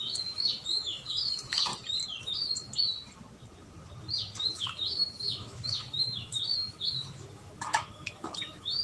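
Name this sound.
bird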